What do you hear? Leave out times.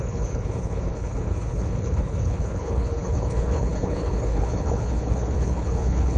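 Steady engine and road rumble heard from inside a moving vehicle, with a faint high-pitched whine running through it.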